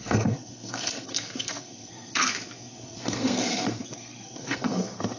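Kitchen handling noises: a scattered series of knocks and clicks as a glass bottle and cookware are moved and set down on the counter and stove.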